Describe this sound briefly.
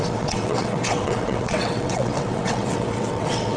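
Close-miked chewing of raw icefish (silchi), soft wet mouth clicks and smacks scattered through, over a faint steady hum.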